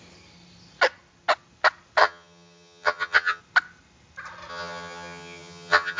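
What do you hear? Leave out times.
Turkey calling: a few single sharp clucks.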